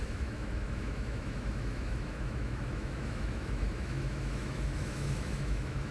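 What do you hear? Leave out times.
Steady rumble inside the cabin of a Mitsubishi Pajero cruising on a wet road: engine drone mixed with tyre noise on the wet asphalt.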